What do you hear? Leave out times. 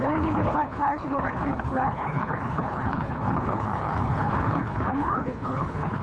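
Indistinct voices calling and talking.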